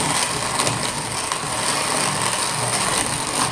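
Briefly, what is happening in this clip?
Vintage Leinbrock's Ideal hand-cranked conical burr coffee grinder grinding coffee beans on its finest setting: a steady, continuous grinding as the crank turns.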